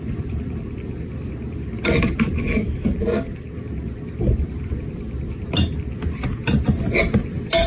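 Metal spoon clinking and scraping against a rice container while scooping cooked rice: scattered light knocks and clatter, a cluster about one and a half seconds in and several more in the last two seconds, the sharpest just before the end.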